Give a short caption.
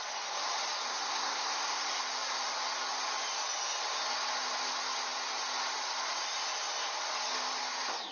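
DeWalt cordless drill running and drilling into wood.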